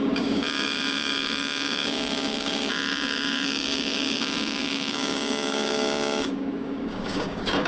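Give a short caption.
AC TIG welding arc buzzing while tacking aluminium diamond plate.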